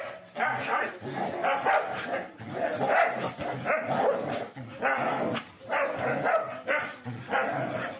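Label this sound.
dog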